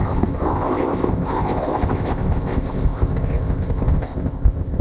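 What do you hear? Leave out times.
Wind buffeting the microphone through an open window of a moving vehicle, over a steady low rumble.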